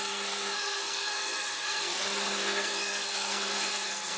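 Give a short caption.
Festool TS 55 REBQ plunge track saw running with its dust extraction hose attached, making a steady whine and rush of air as it crosscuts a board along its guide rail. A few sharp clicks come just before it starts.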